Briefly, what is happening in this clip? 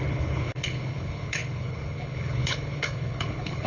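Steel spatula stirring cluster beans in a metal pressure cooker pot.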